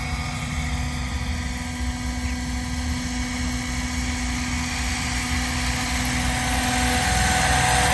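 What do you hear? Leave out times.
Roban EC130 800-size electric scale RC helicopter flying.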